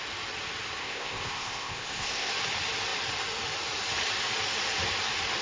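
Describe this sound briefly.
Food sizzling in a frying pan as it is stirred.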